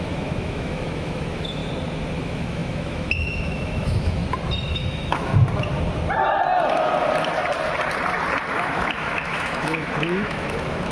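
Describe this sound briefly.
Badminton doubles rally in a large indoor hall: sharp racket hits on the shuttlecock and brief shoe squeaks on the court.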